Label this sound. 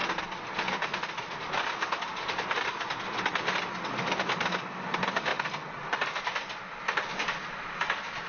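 miniature train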